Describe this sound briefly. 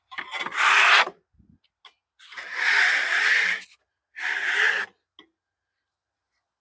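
Sawdust being wiped off a freshly sawn oak board with a hand tool: three long rubbing strokes across the wood.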